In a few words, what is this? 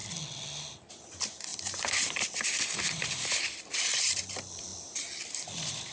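paper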